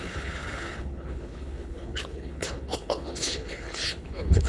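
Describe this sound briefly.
A person chewing mouthfuls of rice and kimchi stew close to the microphone, with many short mouth clicks and smacks throughout.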